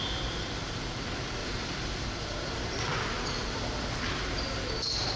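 Steady rumbling background noise of a basketball gym during play, with a couple of thumps in the middle. A few short high squeaks near the end are typical of sneakers on the court.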